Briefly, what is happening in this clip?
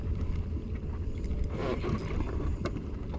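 Steady low rumble of wind on the microphone and water moving around a small boat, with a few brief clicks and knocks.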